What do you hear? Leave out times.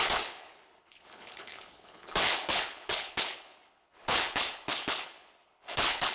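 Pistol shots fired in quick pairs and runs of three or four.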